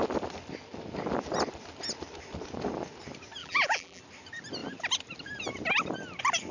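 Bicycle-ride audio played back at four times speed: a rushing noise at first, then from about halfway a run of high, squeaky chirps that slide up and down in pitch.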